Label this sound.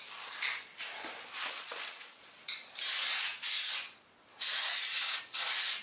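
spray paint can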